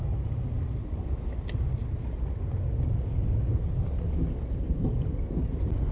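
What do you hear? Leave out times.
Wind buffeting the microphone, a steady low rumble, over sea water washing against the rocks.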